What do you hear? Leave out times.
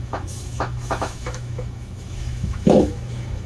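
Handling noises.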